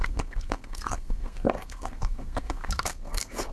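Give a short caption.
Close-miked biting and chewing of frozen ice cream bars: crunching bites with a dense run of small sharp clicks and crackles.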